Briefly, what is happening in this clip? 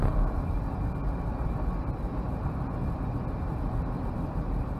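Cabin sound of a 1995 Toyota Land Cruiser Prado driving at steady speed: a constant low rumble from its 3.0-litre four-cylinder turbo diesel, mixed with road and tyre noise.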